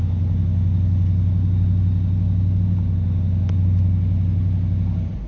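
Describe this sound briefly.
Supercharged 5.7 L 350 V8 (B&M Whipple blower, Flowmaster dual exhaust) in a 1984 Chevrolet C10 pulling along at moderate speed, heard from inside the cab as a low, steady exhaust drone.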